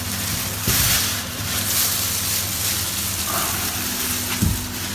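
Thin plastic masking film and its tape crackling and rustling as they are handled and peeled off ceramic wall tiles.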